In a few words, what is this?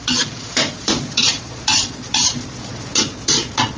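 wok stir-frying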